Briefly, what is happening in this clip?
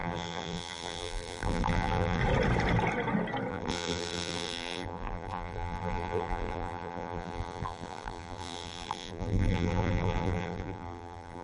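Scuba regulator breathing underwater: a hiss at each inhale through the demand valve.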